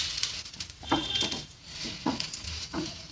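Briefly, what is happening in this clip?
Aloo paratha frying in ghee on a nonstick tawa, sizzling quietly, with a spatula scraping and tapping on the pan as the paratha is turned and pressed.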